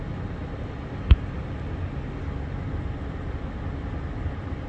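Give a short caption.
Steady low outdoor background rumble with no distinct source.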